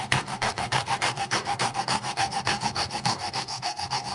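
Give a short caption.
Coping saw cutting a curve from inside a drilled hole in a thin wooden board clamped in a vise: quick, even back-and-forth strokes of the fine blade through the wood.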